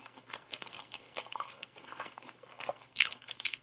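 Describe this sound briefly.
Chewing and crunching bites of glazed Korean fried chicken (dakgangjeong).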